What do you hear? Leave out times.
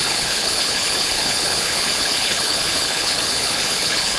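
Maksindo AGR-GRP 150 electric dry-and-wet flour mill running and grinding rice to a coarse meal: a loud, steady grinding noise with a steady high whine.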